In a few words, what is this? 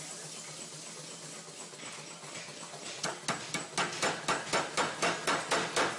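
power hammer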